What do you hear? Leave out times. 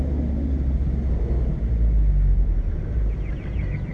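Car engine and road noise while driving slowly: a steady low rumble.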